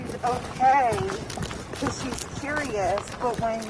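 Indistinct high voices over footsteps on a leaf-covered dirt trail.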